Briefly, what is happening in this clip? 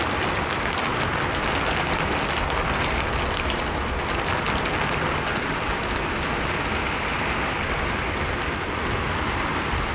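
Rain falling steadily on a sheet-metal roof: a dense, even hiss with many sharper drop ticks scattered through it.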